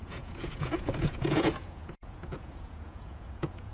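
Plastic knocking, rattling and rustling as a Peugeot 207 tail-light unit and its wiring are handled, busiest about one to two seconds in, with one sharp click near the end.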